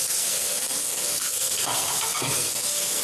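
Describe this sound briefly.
Chopped garlic sizzling steadily in hot oil on a steel teppanyaki griddle, with a few sharp metallic knocks from the chef's spatula against the griddle.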